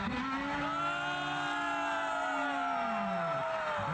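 A motor vehicle's engine passing by, its note holding for a few seconds and then sliding steeply down in pitch near the end as it moves away.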